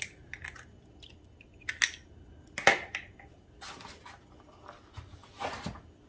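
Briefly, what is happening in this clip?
Eggs being cracked and their shells pulled apart by hand over a bowl: a series of small sharp cracks and clicks.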